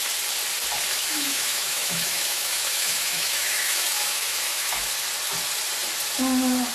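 Skinless chicken pieces sizzling as they fry in a frying pan, with a steady hiss, while a wooden spatula stirs and turns them, giving light scrapes and taps.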